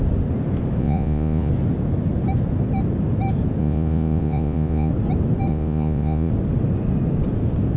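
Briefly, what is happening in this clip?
Steady ocean surf and wind on the microphone.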